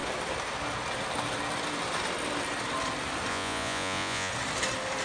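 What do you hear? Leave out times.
Marx tinplate O-scale electric toy trains running on metal track: the steady metallic rattle of the tin cars shaking on the rails, with the growl of the locomotive motors as they run around the curves.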